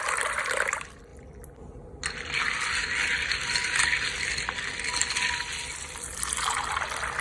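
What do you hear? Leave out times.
Water poured over dried chickpeas in a glass bowl, and the chickpeas stirred in it with a wooden spoon: a pouring, trickling hiss with light clicks.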